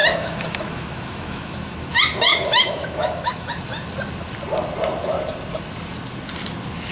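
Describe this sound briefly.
Šarplaninac puppies whining and yipping.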